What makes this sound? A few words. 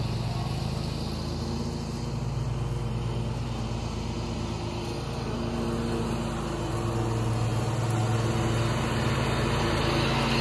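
riding lawn mower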